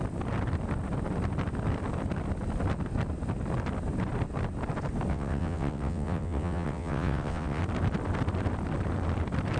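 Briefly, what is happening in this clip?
Heavy wind buffeting the microphone of a vehicle moving along a road. The vehicle's running noise stays low underneath, steady with no breaks.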